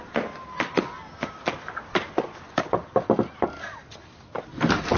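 Quick footsteps of hard-soled shoes on a cobbled street, about two to three steps a second, stopping after about three and a half seconds. Near the end comes a brief, louder rattle of a front door being opened.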